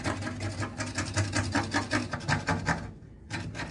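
Hand scraper scraping old paint off a Toyota FJ40 steel body panel in quick, rasping strokes, about four a second, with a short break about three seconds in before the scraping starts again.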